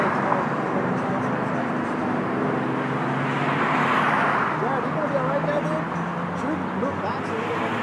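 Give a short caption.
Street traffic.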